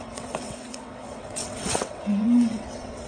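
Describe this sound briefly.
Hands handling a cardboard iPhone 13 box: scattered light scraping, rustling and clicking of the box.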